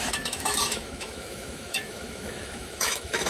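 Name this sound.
cookware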